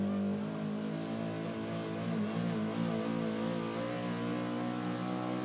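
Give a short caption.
Chevrolet pickup's small-block V8 pulling a sled at full throttle.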